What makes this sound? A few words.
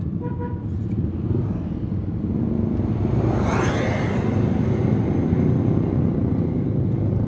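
motorcycle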